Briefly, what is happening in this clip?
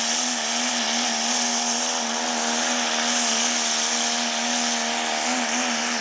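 Dodge Ram pickup's Cummins inline-six turbo-diesel at full throttle under load pulling a sled.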